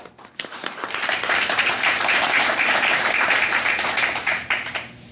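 A small group of people applauding. A few scattered claps at first build to steady applause for about four seconds, then stop abruptly near the end.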